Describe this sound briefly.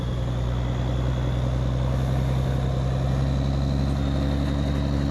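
Military 5-ton 6x6 truck's diesel engine running under load while plowing snow, with a high whine over the engine note.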